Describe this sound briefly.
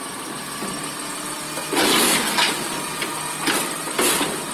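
Mack garbage truck collecting recycling: the engine rises and falls in pitch as it works, with repeated sharp clanks and bangs.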